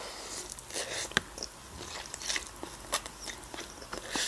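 Close-up mouth sounds of a person eating instant noodles: wet chewing with sharp mouth clicks and short slurps as forkfuls of noodles go in.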